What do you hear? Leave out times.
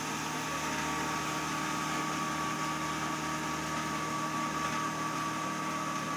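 Electric maize grinding mill driven by a 10 HP motor, running steadily while grinding maize into meal: a dense, even rush with a steady whine on top.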